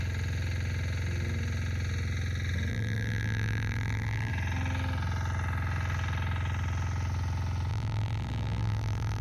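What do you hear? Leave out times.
Irrigation water pump's motor running steadily at an unchanging pitch and level, pumping water onto the crop plots.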